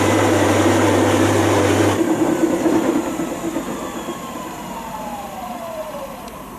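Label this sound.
washing machine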